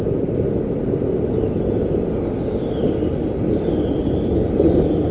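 Steady low rumble of background noise, with a few faint, high, gliding bird calls in the middle.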